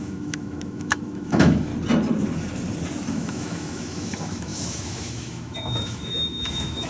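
Elevator doors of a Dover/Lagerquist traction elevator sliding open, with a loud low rumble about one and a half seconds in as the door panels move. A high steady beep sounds for about a second near the end.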